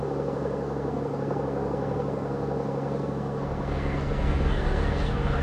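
Boat engine running steadily, an even low hum, growing a little louder and fuller from about halfway through.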